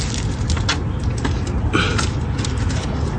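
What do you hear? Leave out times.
Light clicks and rattles of hands and tools working loose the plastic fairing on a Kawasaki ZX-10R sport bike, scattered irregularly over a steady low rumble.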